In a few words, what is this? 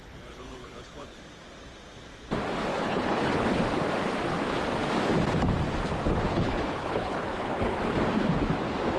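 rapids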